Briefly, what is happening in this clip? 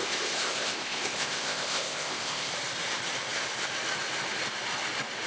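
Loaded coal hopper cars of a freight train rolling past, with the steady noise of steel wheels running over the rails.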